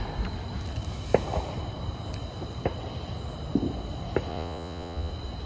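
Evening storm ambience: a steady high-pitched insect drone over a low rumble, with about half a dozen sharp short pops scattered through it.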